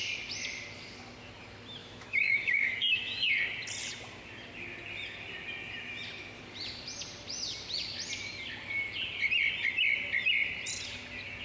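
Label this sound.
birds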